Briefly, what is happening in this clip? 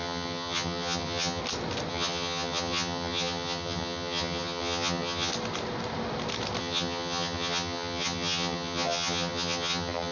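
Stickerless Xin Lexin 3x3 speed cube being turned fast in a timed solve.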